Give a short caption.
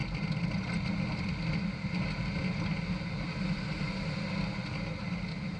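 Engine of an off-road vehicle running steadily as it drives along a gravel dirt road.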